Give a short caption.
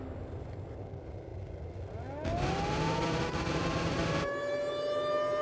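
A siren-like wail in a film soundtrack.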